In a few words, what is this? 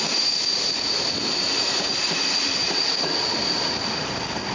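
train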